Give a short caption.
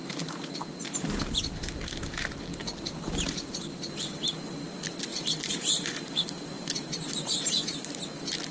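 Mourning doves and a house finch pecking seed from a plastic tray, a busy scatter of small sharp clicks, while small birds give short high chirps.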